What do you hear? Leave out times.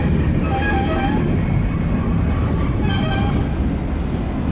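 Traffic heard from a moving scooter: a steady rumble of road and wind noise.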